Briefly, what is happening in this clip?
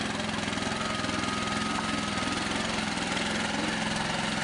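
Small engine of a walk-behind rotary tiller running steadily under load as its tines churn through wet, muddy soil.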